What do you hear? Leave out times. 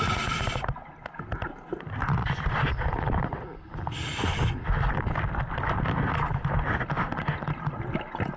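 Scuba diver breathing through a regulator underwater.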